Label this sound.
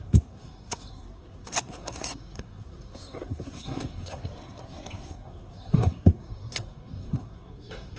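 crab shells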